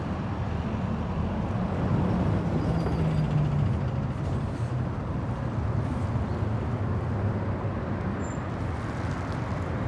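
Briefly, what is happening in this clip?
Steady city road traffic noise.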